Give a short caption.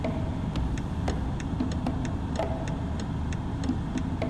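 Steady low rumble of a car idling, heard from inside the cabin, with a light, regular ticking running through it.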